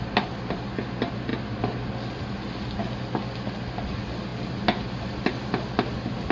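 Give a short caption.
Wooden spatula clicking and scraping against a nonstick frying pan as diced vegetables are stirred and pushed around.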